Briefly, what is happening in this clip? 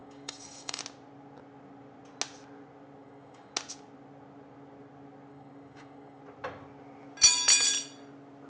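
MIG welder laying short tack and stitch welds on a steel running board panel.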